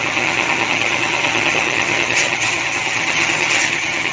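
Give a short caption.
Single-cylinder stationary diesel engine running steadily, driving a rice mill through long flat belts and pulleys.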